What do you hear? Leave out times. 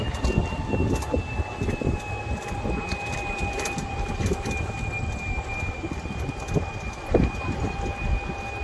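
Wind buffeting the microphone, over the steady two-tone whine of an electric golf cart's motor, which sinks slightly in pitch.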